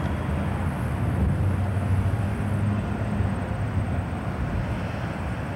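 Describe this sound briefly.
EMD SD45 diesel locomotive's 20-cylinder two-stroke engine idling with a steady low rumble, with wind buffeting the microphone.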